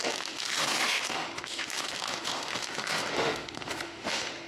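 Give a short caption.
A foil trading-card pack wrapper being torn open and crinkled by hand.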